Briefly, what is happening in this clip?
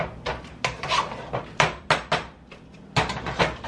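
A utensil knocking and scraping against a large metal cooking pot while stuffing is stirred in it.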